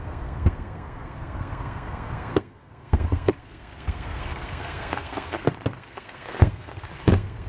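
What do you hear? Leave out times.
Aerial fireworks display heard from a few hundred yards away: shell bursts and salutes going off as sharp pops at irregular intervals, sometimes several close together, over a steady rushing noise between them.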